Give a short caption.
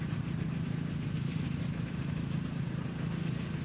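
Steam traction engine working, with a steady hiss of steam over the engine's running.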